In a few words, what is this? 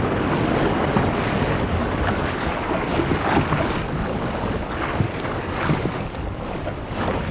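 ambient noise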